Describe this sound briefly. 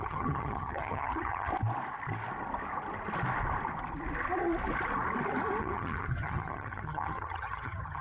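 Sea water gurgling and sloshing right at the microphone of a camera carried by a snorkeller, with irregular low thumps throughout.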